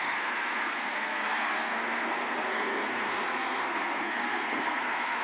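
Loud, steady rush of wind and road noise inside a car moving at speed.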